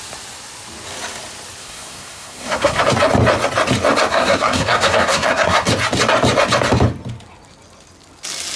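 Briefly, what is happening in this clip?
Onions and tomatoes sizzling steadily in a frying pan.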